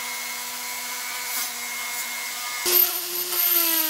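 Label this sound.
rotary tool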